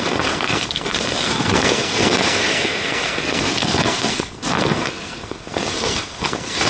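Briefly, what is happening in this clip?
Nylon sleeping gear rustling and crinkling as it is handled, rolled and pressed down, with scattered clicks.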